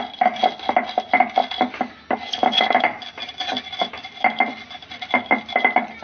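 Wooden rolling pin crushing dry-roasted whole spices (coriander seeds, cumin, black peppercorns, cloves, fennel) on a slab: a quick, irregular run of knocks and crunches as the pin rolls and presses over the seeds.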